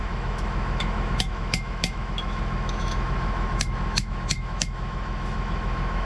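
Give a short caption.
A hammer striking a punch, tapping a new wheel-bearing race down onto a tractor half shaft: quick runs of sharp metal-on-metal taps, in irregular clusters throughout.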